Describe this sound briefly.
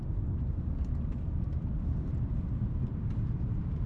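Steady low rumble inside a parked Airbus A330-900neo airliner cabin as passengers file out, with faint clicks and rustles.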